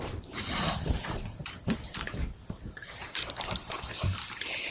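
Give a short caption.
Border collie puppy clambering up onto a couch and mouthing close to the microphone.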